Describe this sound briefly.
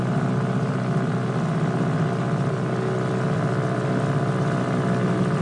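A small boat's engine running steadily at a constant speed, an even hum that never changes pitch.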